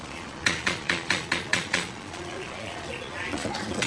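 A quick run of about seven sharp, clicky knocks, roughly five a second. The knocks stop about halfway through and a quieter background is left.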